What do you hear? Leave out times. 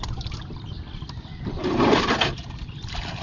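Water splashing and trickling around a small wooden boat, with scattered light knocks and clicks against the hull.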